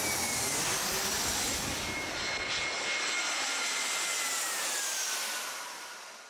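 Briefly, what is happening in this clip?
Twin-engine jet airliner on final approach flying away toward touchdown: a steady jet engine rush with a thin high whine that slowly falls in pitch.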